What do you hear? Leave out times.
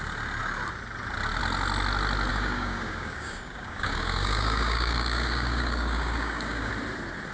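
Terex backhoe loader's diesel engine running, revving up in surges several times as the machine moves and turns.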